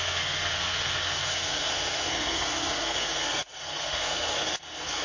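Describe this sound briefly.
Burr King belt grinder running steadily while a steel knife blade is ground against the belt at the platen, a steady motor hum under a hiss of abrasive on steel. The sound dips suddenly and swells back several times.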